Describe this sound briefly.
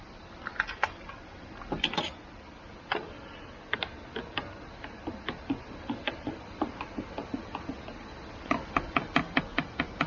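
A plastic French press being handled: irregular light clicks and taps from its lid and plunger.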